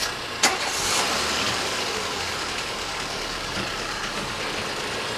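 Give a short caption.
Railway level-crossing barrier booms lifting.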